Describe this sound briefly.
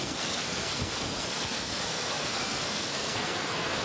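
Waterfall in full flow: a loud, steady rush of falling water and spray.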